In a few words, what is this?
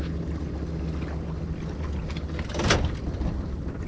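outboard motor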